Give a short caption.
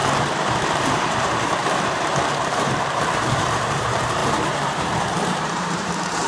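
Marx 333 toy steam locomotive running slowly at low voltage around O-gauge track, pulling its tender and freight cars: a steady whirring of its electric motor and rolling rumble of wheels on the rails.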